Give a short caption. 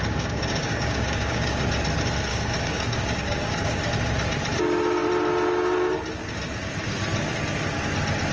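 EMD G12 (Sri Lanka Railways Class M2) locomotive's two-stroke V12 diesel engine running steadily while under way.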